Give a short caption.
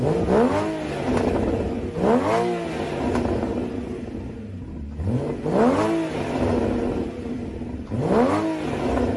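Porsche Boxster 981 3.4-litre flat-six through a Topspeed Performance titanium exhaust.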